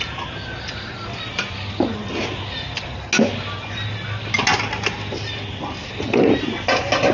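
Close-up eating sounds of a person eating chicken by hand: chewing, lip smacks and sucking at a bone, heard as scattered clicks and smacks, the loudest about three seconds in and again near the end.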